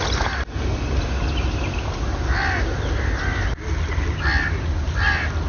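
A crow cawing several times, each caw short and harsh, spread over a few seconds.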